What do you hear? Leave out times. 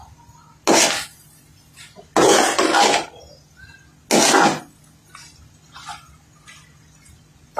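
Spatula scraping and stirring fried rice in a metal pan.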